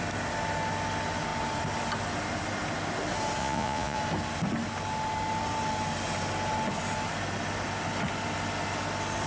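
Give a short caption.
Komatsu PC200-8 excavator's diesel engine running steadily under working load while the bucket presses on its thrown track.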